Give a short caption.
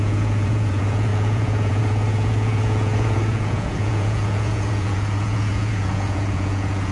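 Straight-piped 2011 Infiniti M37x's 3.7-litre V6 (catless downpipes, no muffler or resonator), heard from inside the cabin while driving: a loud, steady exhaust note.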